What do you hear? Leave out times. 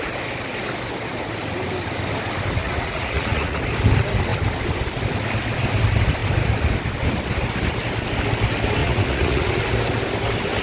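Muddy river in flood rushing past in a steady wash of turbulent water, with gusts of wind rumbling on the microphone.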